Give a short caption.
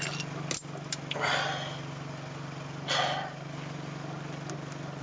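Steel tool parts clinking and clanking as a C-frame ball joint press and its adapter cups are handled and fitted together: several sharp clinks.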